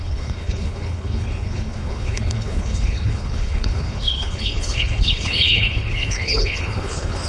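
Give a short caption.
Birds chirping in several short bursts of quick high notes over a steady low rumble.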